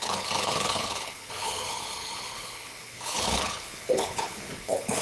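A man snoring with his head tipped back: three long snores, then a few short, sharp breaths near the end.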